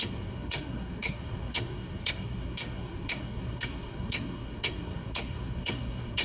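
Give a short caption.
Quartz analog alarm clock ticking.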